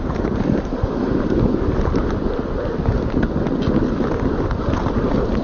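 Wind rushing over the microphone of a camera on a fat bike in motion: a steady rumbling hiss, with scattered small clicks and crackles as the bike rolls over the snowy trail.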